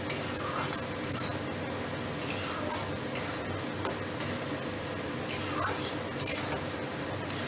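A spatula scraping and stirring a thick, sticky mixture of roasted gram flour, khoa and sugar syrup in an aluminium kadhai, in repeated strokes roughly once a second.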